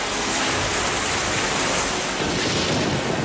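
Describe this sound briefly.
Stormy sea: waves and wind in a steady rush.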